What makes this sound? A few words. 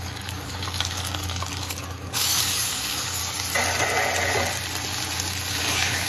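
frying food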